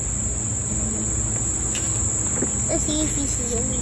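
A steady, unbroken high-pitched chorus of singing insects, with a low steady hum underneath.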